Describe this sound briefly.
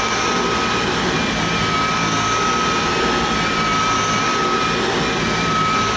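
Dyson V11 cordless stick vacuum running with its Torque Drive motorised brush head pushed over a rug.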